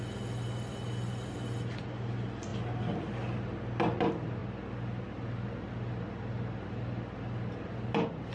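An aluminium soda can knocking against the metal ice cream cold plate as it is handled: two sharp knocks about three and a half seconds in and one more near the end, over a steady low hum.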